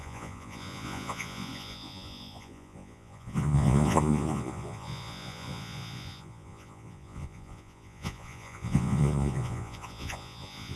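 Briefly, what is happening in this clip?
Underwater breathing of a diver on a regulator.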